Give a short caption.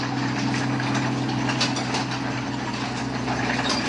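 Yanmar ViO20 mini excavator's diesel engine running steadily as the machine travels on its tracks, with repeated clicking, clanking and squeaking from the undercarriage.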